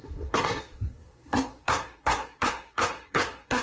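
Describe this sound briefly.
Hammer blows on a metal rivet setter, peening over a medium brass rivet through leather.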